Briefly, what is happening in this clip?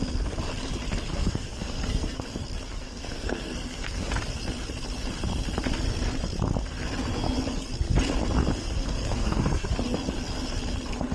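A Radon Swoop 170 mountain bike riding fast down a dirt forest trail: tyres rumbling over the ground, with frequent short knocks and rattles from the bike over roots and bumps.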